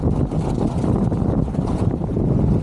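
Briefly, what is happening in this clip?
Steady, loud wind rush buffeting an action camera's microphone as a skier runs fast down a groomed slope, mixed with the skis running over packed snow.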